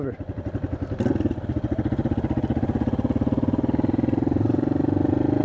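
Motorcycle engine running at low road speed, its evenly pulsing note holding a steady pitch and growing louder over a couple of seconds as throttle is held on.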